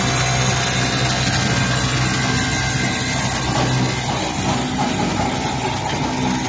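Automatic hemming machine running, its Pegasus W500PC industrial sewing head stitching fabric with a steady mechanical whir. A low hum under it drops away about halfway through.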